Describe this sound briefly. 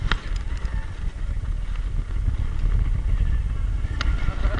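Bobsled coaster sled running fast down its metal trough track: a steady heavy rumble from the wheels, with wind buffeting the microphone and scattered clicks and knocks as the sled rattles along.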